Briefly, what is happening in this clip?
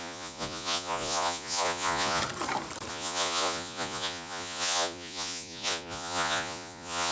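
Paper and cardboard rustling and scratching as triangles are traced with a pencil and cut out with scissors.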